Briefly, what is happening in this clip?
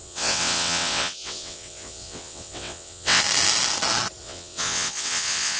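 Wire-feed welder arc-welding joints on a steel square-tubing frame.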